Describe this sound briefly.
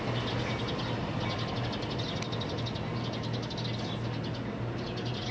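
Birds chirping over a steady low hum as a Coaster commuter train passes at a distance.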